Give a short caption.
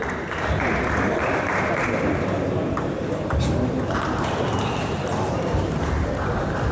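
Table tennis ball clicking sharply off bats and table.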